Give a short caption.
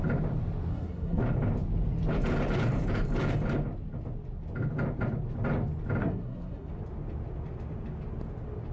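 Gondola cabin riding the lift with a steady low rumble and scattered clicks and knocks.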